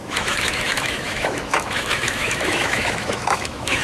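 Fishing reels being cranked as two anglers fight fish at once: a steady run of fine clicking and whirring from the reels, over wind and water noise.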